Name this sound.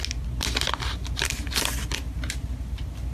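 booster pack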